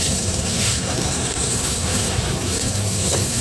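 Wood fire crackling under a pot of simmering soup: a steady hiss with scattered sharp pops.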